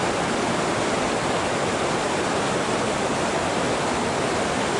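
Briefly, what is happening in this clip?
Fast mountain river rushing over stones.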